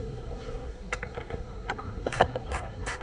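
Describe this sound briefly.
A steady low hum with occasional light knocks from handling.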